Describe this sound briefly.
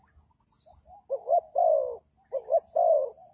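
Spotted dove cooing over and over: short coos that fall in pitch, run together in twos and threes with only brief gaps.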